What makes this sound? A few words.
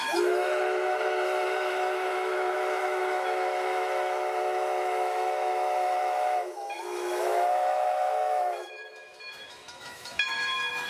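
steam locomotive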